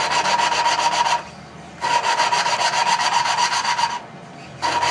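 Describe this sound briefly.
A valve being lapped into its seat in a flathead Tecumseh engine block with a suction-cup lapping stick and grinding compound.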